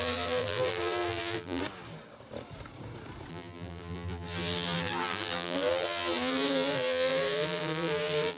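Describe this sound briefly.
Dirt bike engines revving hard on a steep hill climb, their pitch surging up and falling back again and again as the riders fight for grip. The sound changes abruptly a few times as different bikes are heard.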